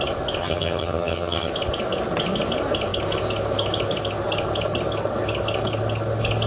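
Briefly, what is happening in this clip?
Outdoor ambience with a rapid, high chirping that runs on in clusters, over a steady background noise.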